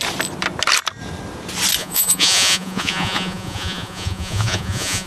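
Bolt of a Barrett MK22 (MRAD) bolt-action sniper rifle being worked after a shot: a quick run of sharp metallic clicks and clinks with brief metallic ringing, then it goes quieter.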